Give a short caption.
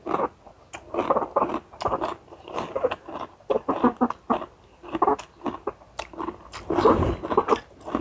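A man eating rice noodles and green papaya salad by hand, chewing and smacking his lips close to the microphone.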